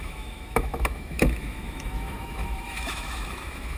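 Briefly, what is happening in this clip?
Sea water sloshing against a kayak hull.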